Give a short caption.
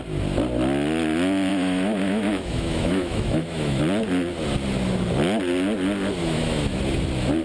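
Honda 250 motocross bike's engine revving hard and falling back again and again as the rider accelerates, shifts and slows for corners, heard up close from the bike.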